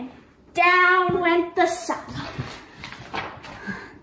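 A voice holds one drawn-out vocal note for about a second, starting near the beginning, followed by soft, noisy rustling.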